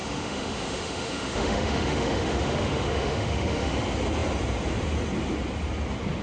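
E7 series Shinkansen train rolling out along the platform, a low rumble of running gear and motors. It gets suddenly louder about a second in.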